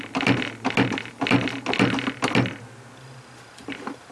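Hammer tapping a centre punch against a rough casting to mark bolt-hole positions: about six sharp metallic taps, about two a second, stopping about two and a half seconds in, with a couple of faint clicks near the end.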